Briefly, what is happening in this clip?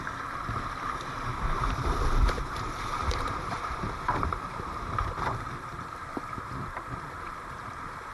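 River water rushing and splashing around a paddled kayak, with the paddle blades dipping into the water.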